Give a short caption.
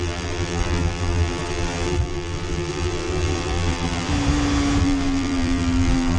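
Lexmoto Assault 125 motorcycle's single-cylinder 125cc four-stroke engine running at a steady cruise.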